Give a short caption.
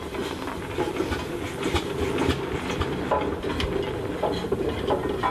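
Aveling & Porter steam road roller running as it moves slowly, a continuous mechanical rumble with irregular clanks and knocks from its works and iron rolls.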